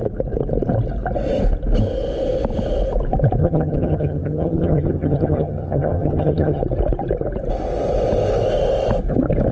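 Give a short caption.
Scuba diver breathing through a regulator underwater.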